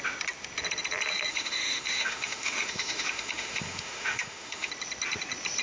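Small sharp clicks and taps of a beading needle picking glass seed beads off the table and stitching them onto cross-stitch canvas, with two sharper clicks, one about half a second in and one about four and a half seconds in. Runs of fast, faint, even ticking sound behind them.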